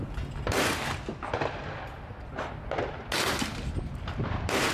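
Several gunshots, three of them loud: about a second in, a little after three seconds, and near the end, each followed by a short ringing echo, with a few fainter shots between.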